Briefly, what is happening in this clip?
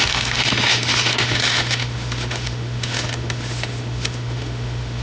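Trading cards being handled on a tabletop.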